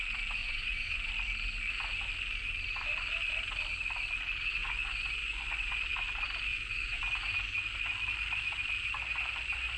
Shuishang Ln., Puli Township, Nantou County - Various frogs chirping
Frogs chirping, Ecological pool, Various frogs chirping, Goose calls
Puli Township, 華龍巷164號